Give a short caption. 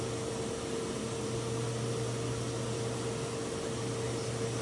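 Fokker 50 turboprop's engines and propellers droning steadily, heard on the flight deck.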